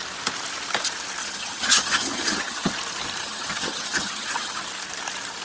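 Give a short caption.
Water gushing steadily from a pump-fed pipe onto gravel in a homemade five-gallon-bucket highbanker.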